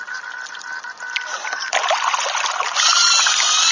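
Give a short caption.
Water rushing and splashing along the hull and foil of a radio-controlled Mini40 hydrofoil trimaran under sail.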